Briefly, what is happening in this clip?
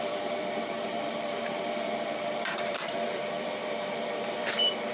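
A few light clicks.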